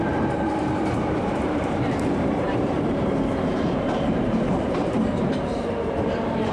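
Jubilee line tube train (1996 stock) running in tunnel, heard from inside the carriage: a loud, steady rumble of wheels on rail with scattered clicks, over a traction-motor whine that slowly falls in pitch as the train slows for the station.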